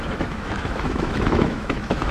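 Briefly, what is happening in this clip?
Mountain bike riding over a rough trail: tyres on dirt and roots, with the frame and chain rattling through many small knocks. Wind buffets the camera microphone.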